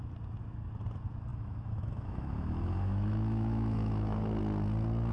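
ATV engine pulling through a mud hole: it runs steadily, revs up about two seconds in, is held at high revs, then drops off abruptly near the end.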